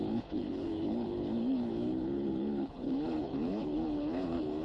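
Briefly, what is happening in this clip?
Beta Xtrainer two-stroke dirt bike engine under way, revving up and down with the pitch rising and falling.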